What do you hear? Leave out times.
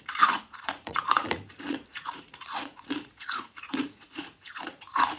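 A woman biting and chewing chunks of clear hard ice.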